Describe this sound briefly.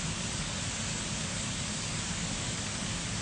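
A steady rushing noise, heaviest in the low end.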